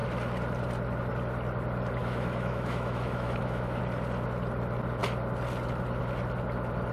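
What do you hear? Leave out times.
Car ferry's diesel machinery running steadily while moored at the berth: a constant low hum with a few faint ticks.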